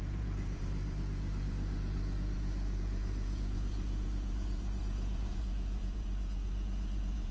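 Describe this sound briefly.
Rebuilt Continental F227 six-cylinder flathead engine running steadily on a test stand during its first start-up and tune.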